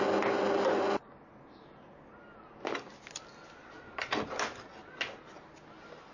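Benchtop drill press running with its bit cutting into a metal washer, cutting off abruptly about a second in. Then a brass barrel bolt latch is worked by hand, with several sharp metal clicks and clacks as the bolt slides.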